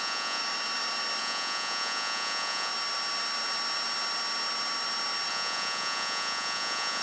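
Electric heat gun running steadily, a constant rush of blown air with a thin high whine on top, as it heats a solder-seal heat-shrink wire connector.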